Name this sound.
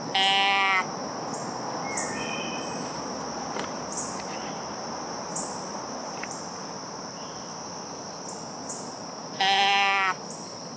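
deer call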